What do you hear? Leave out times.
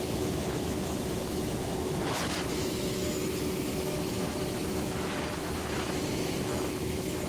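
CNC router spindle running with a steady whine while its small end mill cuts a 3D relief into a wooden block.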